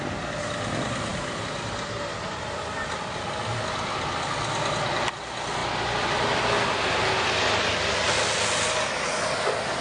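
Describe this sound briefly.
Heavy truck with a drawbar trailer moving past at close range, its diesel engine running under loud road noise.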